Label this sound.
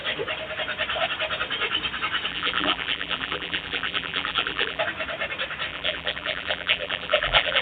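toothbrush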